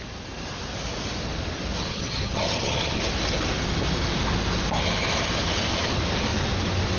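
Air hissing out of a punctured tubeless car tyre through the reamed screw hole while a plug insertion tool is worked into it. The hiss swells over a couple of seconds, is strongest a little past the middle, then eases.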